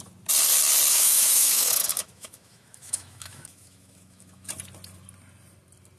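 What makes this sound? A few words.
spray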